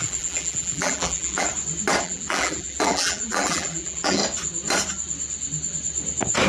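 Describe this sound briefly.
Metal spatula scraping and knocking against a steel kadai as cooked curry is tipped out into a steel bowl.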